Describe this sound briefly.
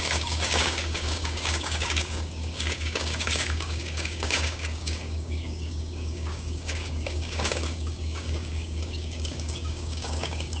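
White button quails scratching and pecking in loose grain bedding over newspaper: scattered rustling, crinkling and light ticks at irregular moments, over a steady low hum.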